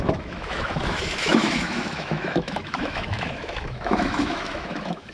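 Sea water rushing and splashing around a small fishing boat, in two louder surges over a steady low rumble.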